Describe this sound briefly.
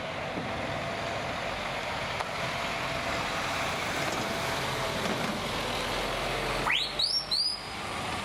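Diesel engines of heavy trucks pulling away and driving past.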